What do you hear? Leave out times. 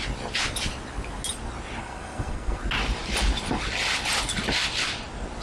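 Two tabby kittens play-fighting.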